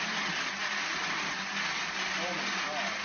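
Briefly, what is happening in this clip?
Countertop blender running loudly and steadily.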